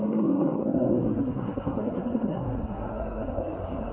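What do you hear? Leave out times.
Enduro motorcycle engine revving up and down as the rider works the throttle over the dirt trail, heard from on the bike.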